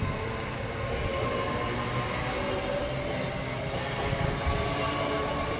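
LNER Class 801 Azuma electric train running past at close range as it accelerates: a steady rumble of wheels and running gear with a faint, even hum of motor tones over it.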